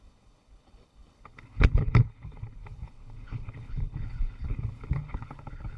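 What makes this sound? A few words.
fishing reel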